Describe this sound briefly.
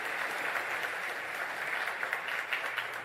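Audience applauding.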